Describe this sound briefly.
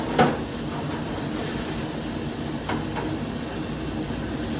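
Burgers sizzling on a propane gas grill under a steady hiss, with scattered clanks and scrapes of metal on the grill.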